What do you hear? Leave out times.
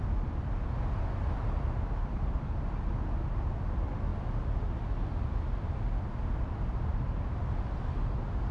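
Steady low rumble of idling vehicles in a traffic queue stopped at a red light, with a few faint swells of other traffic passing.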